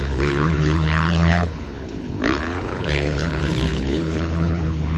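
Motocross dirt bike engines revving hard on the track, their pitch climbing and falling with throttle and gear changes, with a sharp rise in revs about two and a half seconds in.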